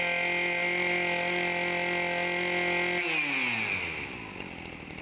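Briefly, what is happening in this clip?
Small 20cc Maru two-stroke brush cutter engine being throttled.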